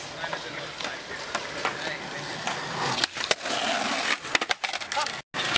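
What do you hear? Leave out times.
Skateboard wheels rolling on concrete and metal trucks grinding along an unwaxed concrete ledge, a rough scraping grind.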